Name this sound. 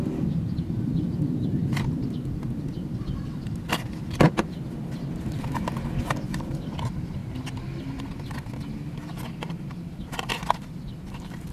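plastic handling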